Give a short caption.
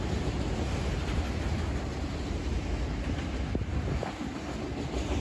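Autorack freight cars of a vehicle train rolling past close by: a steady loud rumble with steel wheels clattering over the rail joints.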